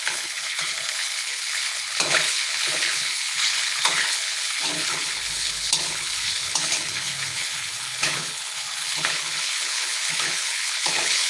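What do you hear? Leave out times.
Chopped roast pork (lechon) frying in hot oil with browned garlic in a metal wok, sizzling steadily while a metal spatula stirs it. Frequent sharp clinks and scrapes of the spatula on the wok.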